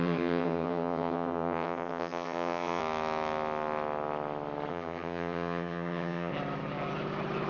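Single piston-engine propeller light aircraft flying low overhead, its engine and propeller drone held steady. The tone sweeps as it passes about a third of the way in, then eases slightly as it moves away.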